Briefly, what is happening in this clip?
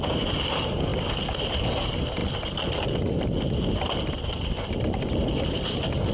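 Mountain bike riding fast down a rough dirt and rock trail: wind rushing over the camera's microphone and the rumble and rattle of the bike over the ground.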